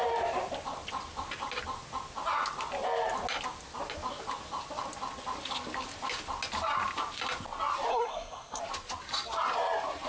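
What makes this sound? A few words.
chicken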